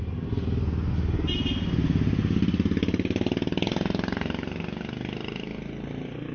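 A motorcycle engine passing by on the street, growing louder to about two and a half seconds in and then fading away.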